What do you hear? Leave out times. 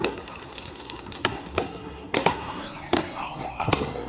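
Fireworks going off: rapid pops, sharp bangs and crackling bursts.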